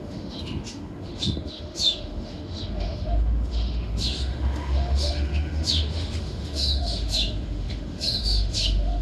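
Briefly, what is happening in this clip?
Bulbul singing.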